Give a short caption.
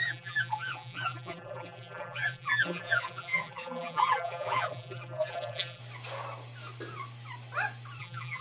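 A litter of young puppies whimpering and squealing, many short rising-and-falling squeaks overlapping one another, over a steady low hum.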